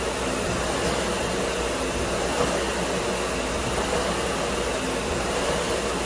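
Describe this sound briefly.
Steady whoosh of a spinning fan.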